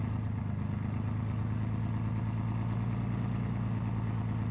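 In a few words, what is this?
tracked vehicle engine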